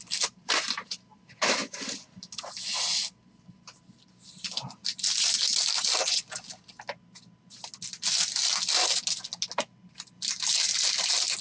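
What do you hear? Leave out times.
Crackling plastic shrink-wrap being torn off a 2021 Bowman's Best trading card box.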